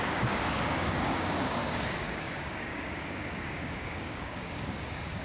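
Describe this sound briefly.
City street traffic.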